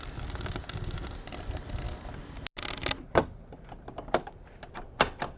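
Mounting screws being driven by hand into an RV entry-door lock: a screwdriver scraping and clicking on the screws, then a run of sharp, separate clicks in the second half.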